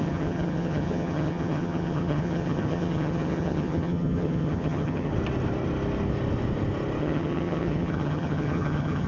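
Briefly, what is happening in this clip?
IZh Jupiter-3 motorcycle's two-stroke twin engine running under way on a dirt track, its note mostly steady and shifting a little in pitch with the throttle, with wind and road noise over it.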